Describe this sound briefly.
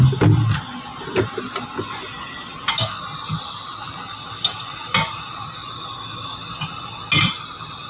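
Stainless steel wok on the stove with olive oil heating in it: a dozen or so scattered sharp clicks and taps over a steady faint hum.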